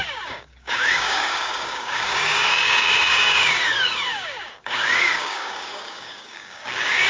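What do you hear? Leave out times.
Handheld electric drill boring holes into wooden deck boards.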